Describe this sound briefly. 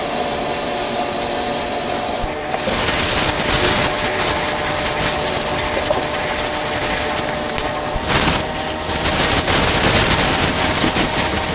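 Thin plastic bag crinkling as it is handled and twisted shut, in two stretches, with scattered sharp clicks and taps between them and a faint steady hum underneath.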